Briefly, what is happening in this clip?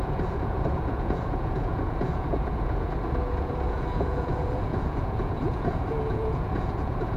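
Steady low rumble of a moving vehicle, with faint voices in the background.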